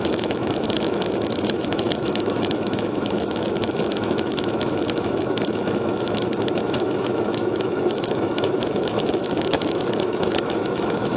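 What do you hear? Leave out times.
Steady rush of wind and tyre noise from a road bike riding at speed, heard through a camera mounted on the bike, with many small clicks and rattles throughout.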